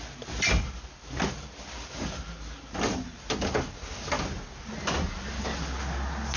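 Footsteps going down a wooden staircase and onward across a wooden floor: a series of knocks about every half to one second, the heaviest about half a second in.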